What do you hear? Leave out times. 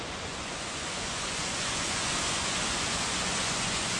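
Waterfall: a steady rush of falling water with no break.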